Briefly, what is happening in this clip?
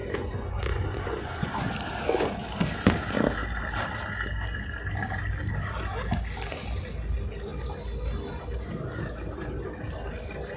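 Water running and splashing into the tub of a Godrej 6.2 kg top-load fully automatic washing machine onto wet clothes as it fills during the rinse cycle: a steady watery hiss with scattered small clicks.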